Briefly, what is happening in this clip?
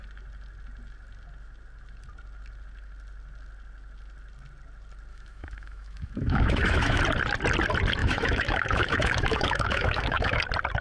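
Scuba diver breathing through a regulator underwater.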